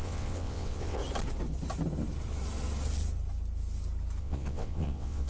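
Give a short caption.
Subaru Forester's flat-four boxer engine running, heard from inside the cabin as a steady low drone, with a few knocks and rattles from the car working over rough ground.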